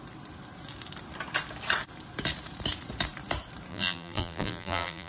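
Sliced Chinese chorizo sizzling in oil in a carbon steel wok as a wok spatula stirs it, scraping and knocking against the pan several times a second. The chorizo is being toasted slowly to render out its fat.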